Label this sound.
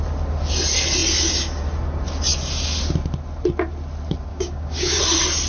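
chalk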